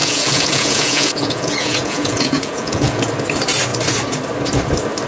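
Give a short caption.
Chicken nuggets frying in hot oil in a nonstick pan.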